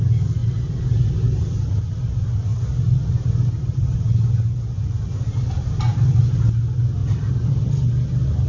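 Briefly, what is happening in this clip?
Steady low rumble.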